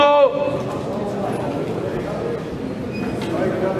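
Sports-hall ambience with faint murmuring voices. A brief loud, high pitched cry or squeak ends about half a second in.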